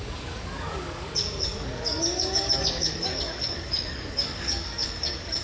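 A bird chirping: a short, high chirp repeated about three times a second, starting about a second in.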